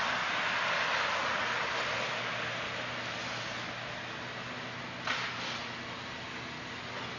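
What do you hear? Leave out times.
John Deere 1470E forestry harvester's diesel engine running at a steady pitch while the crane works.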